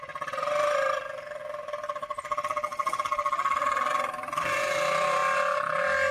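Two plastic toy trumpets stuck into a Hero motorcycle's exhaust silencer, blown by the running engine's exhaust into a continuous horn tone that pulses rapidly with the exhaust beats. The tone gets louder, with more engine rumble underneath, about four and a half seconds in as the bike rides off.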